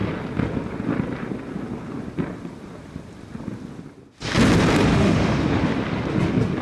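Thunder rumbling over rain: a loud rumble slowly fades, the sound cuts out abruptly for a moment about halfway through, then a second loud rumble starts and slowly fades.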